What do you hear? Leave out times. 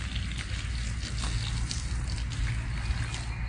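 A thin stream of liquid poured slowly from a cup, faintly trickling and dripping onto the ground.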